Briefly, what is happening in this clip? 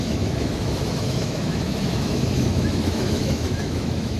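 Double-stack intermodal freight train's well cars rolling past close by: a steady loud rumble and clatter of steel wheels on the rails.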